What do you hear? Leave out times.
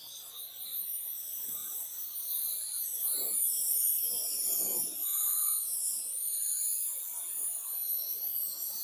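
A steady high hiss whose tone drifts slowly up and down, with faint light ticks beneath it.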